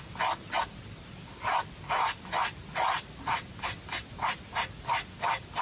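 Small paintbrush stroking paint onto a stretched canvas: a run of faint, short scratchy strokes, about two or three a second, with a brief pause about half a second in.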